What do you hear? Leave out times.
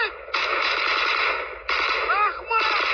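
Automatic rifle fire in long rapid bursts broken by short gaps, with men's voices shouting over it.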